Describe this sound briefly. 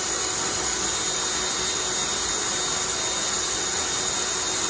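Homemade centrifuge, a cordless drill spinning a wooden disc rotor, running at a steady speed: an even whir with a constant hum through it and no change in speed.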